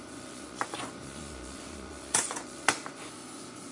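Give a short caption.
Heavy metal engine parts, a cylinder head and a crankshaft, being handled on a steel workbench: scattered clunks and knocks.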